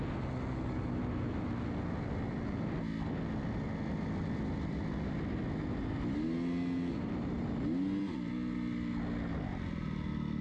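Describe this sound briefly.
Honda CRF250R dirt bike's 250 cc four-stroke single-cylinder engine running at a steady pace under way, over a constant rush of wind and road noise.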